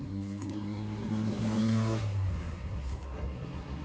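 A motor vehicle driving past: its engine hum grows louder, peaks about two seconds in, then fades away.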